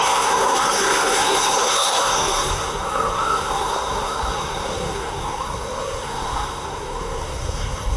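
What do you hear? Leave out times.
Small quadcopter's 2400kv brushless motors and propellers whining, the pitch sweeping up at lift-off and rising and falling with the throttle. The whine fades as the quad flies away.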